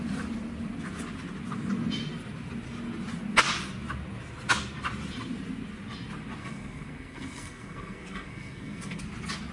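A few sharp plastic clicks as the plastic back plate of a Dell XPS 12 laptop is pried loose by hand, the loudest about three and four and a half seconds in.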